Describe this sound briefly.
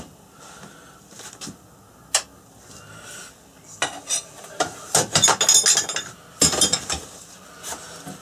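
Steel tongs and knife blades clinking and clanking, metal on metal.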